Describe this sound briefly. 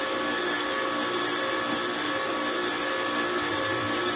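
Pressure washer running steadily while a foam cannon on its lance sprays snow foam onto a car: an even motor whine over the hiss of the spray.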